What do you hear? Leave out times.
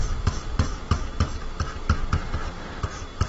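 Stylus nib tapping and stroking on the surface of a Wacom Cintiq pen display: a quiet, irregular run of small ticks and scratchy strokes.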